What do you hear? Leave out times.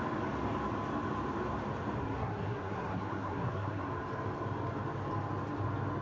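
Motorised grape destemmer running steadily while whole bunches are fed into it: a constant machine hum over a rattling, rushing noise.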